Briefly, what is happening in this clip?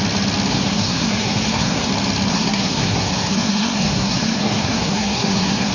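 1974 Toyota Corolla's four-cylinder engine idling steadily, running again after sitting unused for about 25 years.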